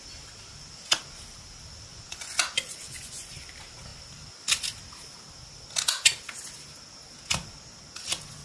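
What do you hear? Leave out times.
Whittling knife slicing eastern white pine: short, sharp clicks as the blade cuts and chips snap free. The cuts come at irregular intervals.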